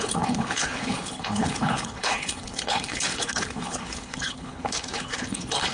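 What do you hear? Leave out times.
Hands tearing curried chicken apart on steel plates, with many scattered clicks and clinks of heavy metal bangles and rings knocking against the plates, and chewing. A faint steady hum runs underneath.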